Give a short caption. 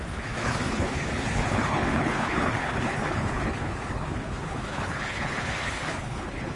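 Ocean surf breaking on the shore.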